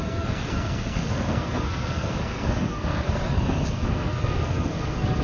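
Segway X2 off-road personal transporter rolling over grass: a steady low rumble from the tyres and wind on the microphone, with faint thin tones above it.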